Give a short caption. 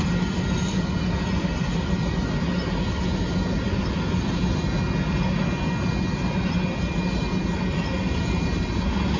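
Freight train of covered hopper cars rolling past at close range: a steady rumble of steel wheels on the rails.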